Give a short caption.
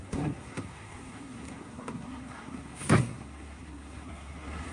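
Mack LEU rear-loader garbage truck's diesel engine running, its pitch rising and falling.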